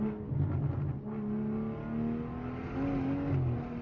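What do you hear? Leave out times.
BMW 435i's turbocharged inline-six (N55), heard from inside the cabin.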